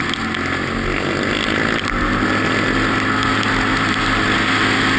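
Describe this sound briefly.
Quad bike (ATV) engine running under way on a dirt track.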